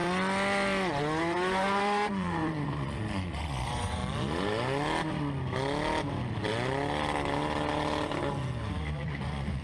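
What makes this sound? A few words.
car engine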